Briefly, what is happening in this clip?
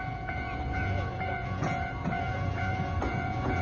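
An Iga Railway electric local train passes close by at a level crossing.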